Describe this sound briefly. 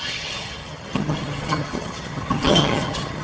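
Handling knocks and rustle from a gloved hand moving the front steering knuckle and its freshly fitted wheel-bearing hub.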